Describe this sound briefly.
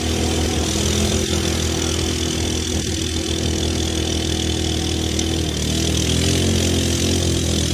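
Quad bike (ATV) engines running on the move, their pitch wavering up and down with the throttle.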